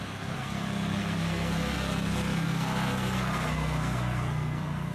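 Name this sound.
vehicle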